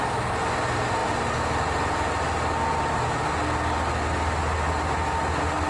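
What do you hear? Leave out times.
Diesel engines of a KiHa 187 limited-express railcar running steadily at the platform, a continuous low throb with a steady high hum over it.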